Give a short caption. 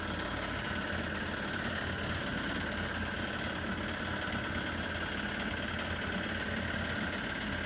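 A fishing boat's engine running steadily at idle, a constant hum with a noisy wash underneath.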